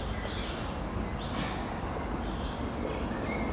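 Small birds chirping, short high calls every second or so, over a steady low background hum.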